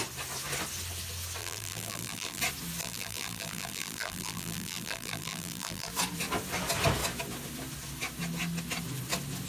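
Chopped onions sizzling in hot oil in a metal wok, stirred with a metal spoon that scrapes and clicks against the pan again and again, with one louder knock a little past halfway.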